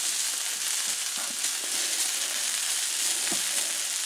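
Sliced beef and onions sizzling steadily on a hot griddle, with a few light clicks of metal tongs against the griddle as buns are set down to toast.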